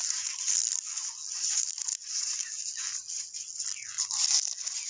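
Banana leaves rustling and crinkling as a leaf-wrapped parcel is pressed down into a green bamboo tube. Birds call in the background, a few of the calls falling in pitch, the clearest near the end.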